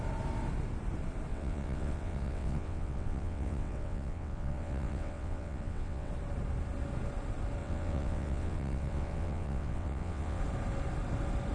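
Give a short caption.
BMW GS Adventure motorcycle under way: engine and wind rumble.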